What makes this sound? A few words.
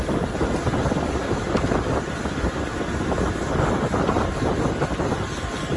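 vehicle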